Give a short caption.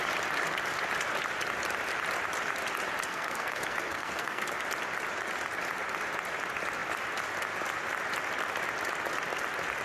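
Audience applauding.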